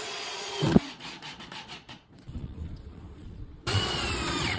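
Hilti 22 V cordless drill-driver driving screws into a door frame: one run of about a second at the start, then a second run near the end whose whine drops in pitch as the screw goes through the hinge into the jamb.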